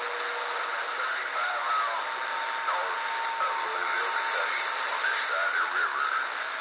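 CB radio receiver hissing with static, with a weak long-distance station's voice faintly audible under the noise. A steady whistle tone sounds for about the first second and a half, and a higher one runs through the middle.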